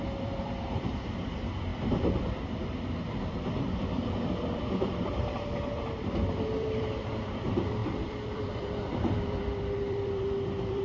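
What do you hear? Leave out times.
Electric trains running on parallel tracks: a steady rail rumble with a few clacks over rail joints.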